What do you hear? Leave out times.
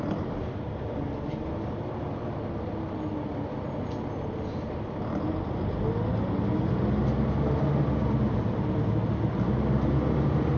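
Caterpillar C-9 ACERT inline-six diesel of a 2004 Neoplan AN459 articulated bus running steadily, heard from inside the bus.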